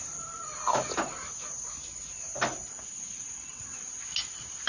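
Steady high-pitched chorus of insects, crickets by their sound, with two sharp clicks near the end: a metal spoon tapping against a ceramic bowl.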